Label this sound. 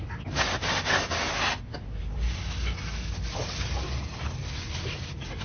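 spray can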